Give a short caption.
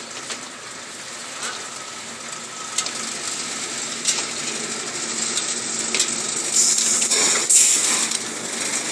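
Roll forming machine running, its forming rollers shaping a metal strip into a grooved bracket profile.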